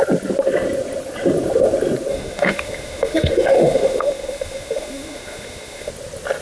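A swimmer moving through water, heard with the microphone underwater: muffled gurgling and bubbling over a steady low hum, with scattered knocks. Just before the end the microphone comes up out of the water and the sound turns brighter.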